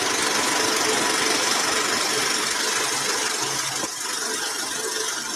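A steady rushing drone with a faint low hum, dipping briefly about four seconds in and then continuing a little quieter.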